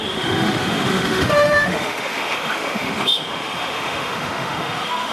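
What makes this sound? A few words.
car horn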